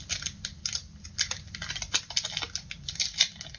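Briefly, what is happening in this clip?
Pokémon card booster pack and cards being handled: a run of irregular crinkles, snaps and clicks.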